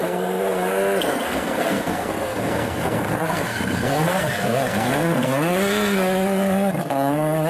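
Rally car engine running at high revs, held steady at first, then a stretch of rushing noise, then its pitch falling and climbing again several times before it settles at a steady high note.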